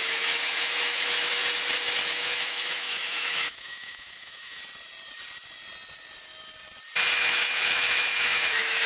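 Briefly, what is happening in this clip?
Angle grinder with a cutoff wheel cutting through thin 25-gauge sheet steel.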